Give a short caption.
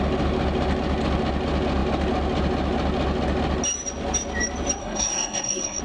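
Da class diesel-electric locomotive's 12-cylinder EMD diesel engine idling steadily while it sits on the turntable.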